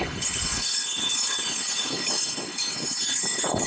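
Hand-forged heart-shaped iron dinner bell rung with an iron striker rod: rapid clanging strikes, several a second, each leaving a bright high ringing that carries on between strikes, stopping shortly before the end.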